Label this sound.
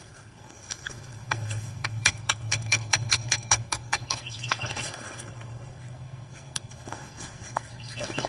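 tapping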